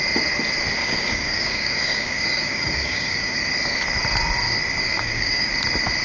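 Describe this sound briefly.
Crickets chirring at night, a steady unbroken high trill, with a few faint clicks scattered through.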